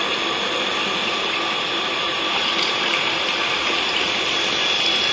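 A 0.5 HP electric water pump runs steadily, pushing water through the PVC pipeline, with a steady high whine. Water runs from a tap opened to simulate a leak.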